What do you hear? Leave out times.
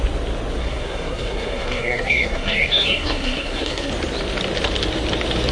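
An LGB G-scale model of an ÖBB 2095 diesel locomotive approaching with its train.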